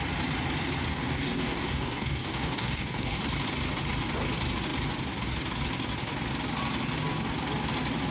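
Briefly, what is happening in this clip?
Diesel engine of an ACE 14XW pick-and-carry hydra crane running steadily while the crane hoists a slung load of aluminium ingots off a truck.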